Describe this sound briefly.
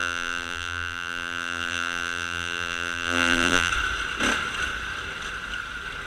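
A camera drone's propellers whining at a steady pitch throughout, over low wind rumble.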